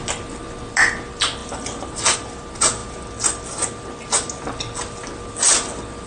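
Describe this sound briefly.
Close-miked biting and chewing on boiled corn on the cob.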